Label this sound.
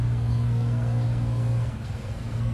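machine hum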